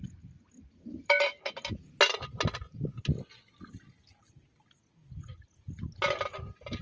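Shallow paddy water splashing and sloshing as hands grope among rice plants in a flooded field. Two bouts of louder, sharp splashes come about a second in and again about six seconds in.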